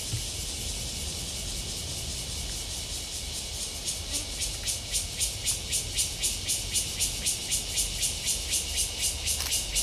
In the woods, Cicadas sound, Birdsong sound, The weather is very hot
Zoom H2n MS+XY
Hualien County, Taiwan, 27 August 2014